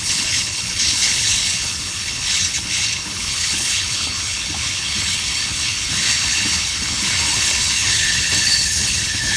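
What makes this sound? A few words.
freight train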